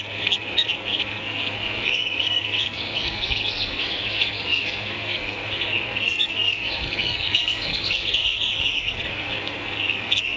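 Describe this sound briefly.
Ospreys calling at the nest.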